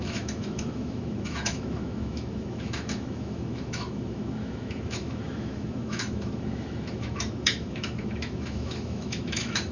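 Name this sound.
telescope mount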